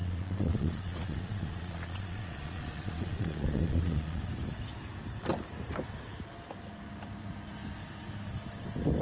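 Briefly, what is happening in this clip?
A car door opened by its handle.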